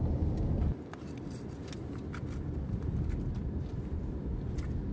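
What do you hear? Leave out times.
Road and engine noise inside a moving car's cabin: a steady low rumble with a few faint ticks.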